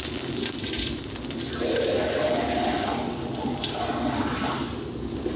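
Hot water bubbling and hissing in an aluminium wok as the liquid churns over the hot pan, dying down over the seconds.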